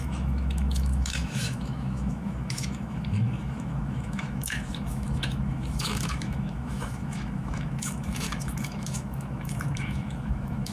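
Close eating sounds: a man chewing a mouthful of rice, ham and fried eggplant, with scattered short clicks and scrapes as a plastic fork and spoon work in a plastic food container.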